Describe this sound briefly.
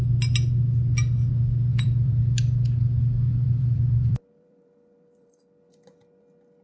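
Metal clinks of a wrench on a hydraulic reservoir drain cap, about six sharp clicks over a steady low hum.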